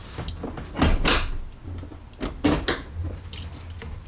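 Automotive floor carpet being tugged and dragged up around the gear shifter. It makes two loud rustling pulls with a low knock, about a second in and just under three seconds in, and lighter rustling in between.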